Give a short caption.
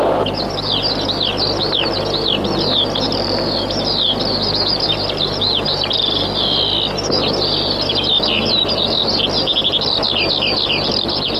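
A flock of small birds chirping all at once, a dense, unbroken chorus of short high calls and quick falling notes.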